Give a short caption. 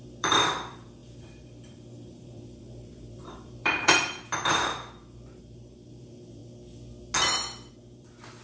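Dishes and cutlery clinking and knocking as they are handled and set down. Scattered strikes, some with a short ring.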